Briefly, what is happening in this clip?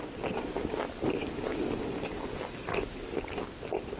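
Close-miked chewing of a mouthful of pork belly gimbap made with seaweed, rice, lettuce and pickled radish.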